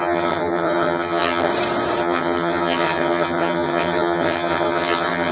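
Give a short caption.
Vacuum cleaner running steadily through a hose, its nozzle held to a window air conditioner's grille to suck up stink bugs; a constant motor hum with a steady tone in it.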